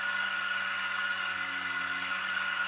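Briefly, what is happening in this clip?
Superkart's two-stroke engine running at a fast idle with the kart stationary, warming up.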